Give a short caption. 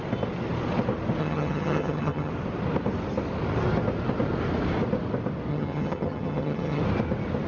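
Train running with continuous wheel and track noise.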